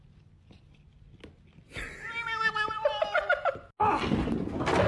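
A cat gives a long, wavering yowl about one and a half seconds in, breaking into short pulsed cries before cutting off abruptly. A louder, noisier stretch with a voice in it follows.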